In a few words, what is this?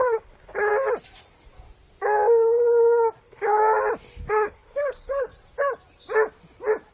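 hound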